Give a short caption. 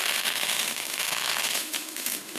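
Plastic bubble wrap being handled and pulled off a cardboard box: continuous crinkling and crackling that swells and fades in uneven waves.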